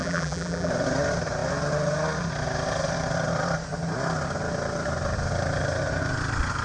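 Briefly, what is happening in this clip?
Stand-up jet ski engine running at speed with the throttle worked up and down.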